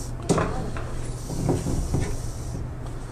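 Handling noises of a perforated metal basket and ribbon on a wooden counter: a few soft knocks and a brief rustle as the ribbon is threaded through the basket's holes.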